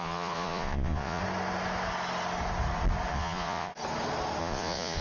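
Engine and road noise of a moving car: a steady low drone with a constant hum. About three and a half seconds in, the sound drops out for a moment and the hum stops.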